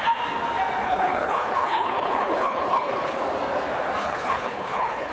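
A dog whining and yelping in long, high, drawn-out cries over the background noise of a busy hall.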